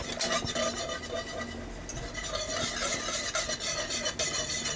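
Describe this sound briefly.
Wire whisk stirring thick tomato barbecue sauce in an enamelled cast-iron pot, whisking in a spice mix: a continuous rapid scraping and swishing.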